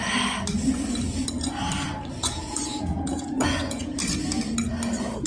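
Eating utensils clinking and scraping against bowls while noodles are eaten, in scattered sharp clicks.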